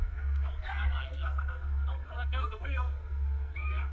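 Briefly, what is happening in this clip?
People talking and laughing aboard a catamaran.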